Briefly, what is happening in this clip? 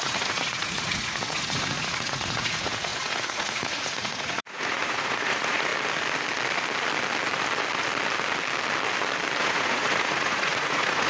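Steady monsoon rain falling on waterlogged ground and puddles.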